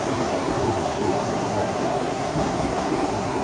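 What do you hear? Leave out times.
Water pouring over a low concrete weir on a canal and churning in the pool below: a steady, unchanging rushing noise.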